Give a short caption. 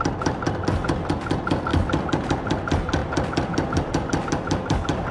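Power hammer running steadily.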